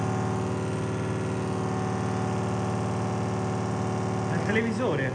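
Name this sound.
electrical hum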